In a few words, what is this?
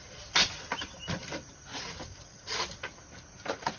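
bamboo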